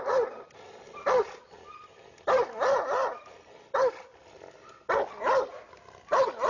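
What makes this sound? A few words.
dog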